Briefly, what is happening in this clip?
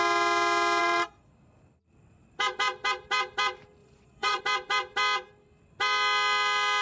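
PIAA Superior Bass Horn on a 2020 Mitsubishi Montero Sport sounding a deep bass tone in quick toots and two long blasts.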